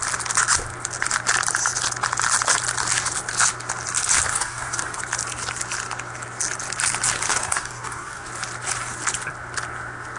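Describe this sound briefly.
Foil wrapper of a trading-card pack being torn open and crumpled by hand.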